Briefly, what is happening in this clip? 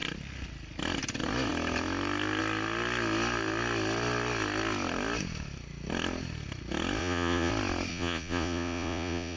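Dirt bike engine revving up and dropping back over and over as the rider works the throttle on a rough trail. Knocks and rattles from the bike jolting over the ruts are mixed in.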